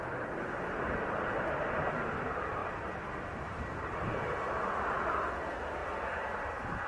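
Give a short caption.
Bombardier Global 7500's twin GE Passport turbofans running in reverse thrust during the landing rollout.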